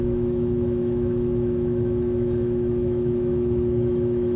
Greentree Substation, St. Louis, Missouri, USA - Greentree Substation
Recording of electric substation at end of Greentree Park. Also hum of overhead power lines and passing planes.